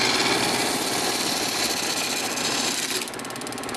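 Wood lathe running, with a tool working the spinning wood. About three seconds in the sound drops to a quieter, fast, even pulsing.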